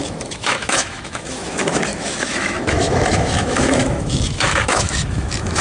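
Skateboard wheels rolling on concrete, broken by several sharp wooden clacks as the board's tail is popped and the board lands on attempted ollies.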